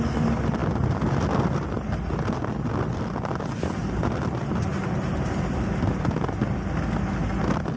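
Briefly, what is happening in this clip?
A car driving steadily along a highway, heard from inside the cab: a constant rush of engine, tyre and wind noise, with occasional short thumps of wind buffeting the microphone.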